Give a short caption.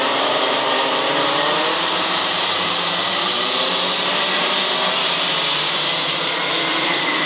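A pack of Rotax Junior two-stroke kart engines at full throttle, with many overlapping engine notes rising and falling as the karts accelerate and brake.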